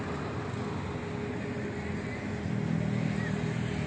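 A car driving past, its engine and road noise swelling a little over halfway through, over a steady low hum.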